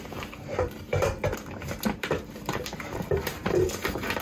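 Plastic bag crinkling and crackling unevenly as a pack of raw beef ribs is pulled out of it.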